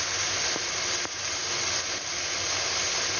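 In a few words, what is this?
frying pan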